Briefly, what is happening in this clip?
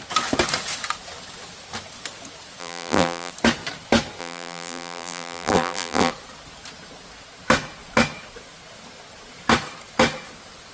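Sharp chopping knocks of a hand tool striking bamboo, mostly in pairs.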